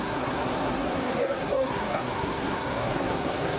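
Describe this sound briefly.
Ferrari 250 GTO's 3.0-litre Colombo V12 heard from inside the cockpit while driving.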